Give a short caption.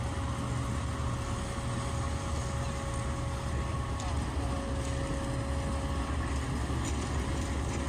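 Diesel engine of a Shannon-class lifeboat's tracked launch-and-recovery tractor running under load as it drives across shingle, a steady low drone with a held whine.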